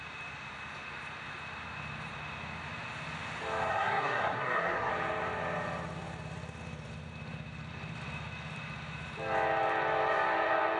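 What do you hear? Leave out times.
Norfolk Southern GE Dash 9 diesel locomotive sounding its air horn in the long-long-short-long pattern that warns of a grade crossing, over the rumble of its engine as the freight train approaches.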